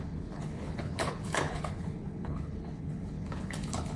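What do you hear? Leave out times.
A toy pack's packaging being torn open by hand.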